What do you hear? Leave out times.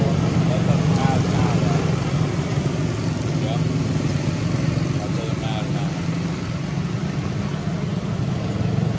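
A pack of quarter midget race cars running their small Honda engines at racing speed, a steady buzzing drone.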